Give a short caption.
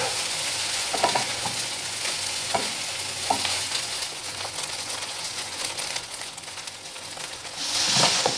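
Vegetable fried rice being stir-fried in a nonstick pan: a steady sizzle with the repeated scrape and tap of a wooden spatula tossing the rice.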